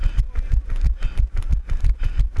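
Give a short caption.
Wind rumbling on the microphone of a camera carried by a running person, with a rapid run of knocks from the camera jostling in the hand. It goes on steadily throughout.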